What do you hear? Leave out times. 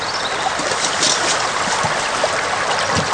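River water flowing steadily over a shallow bed, an even rushing hiss.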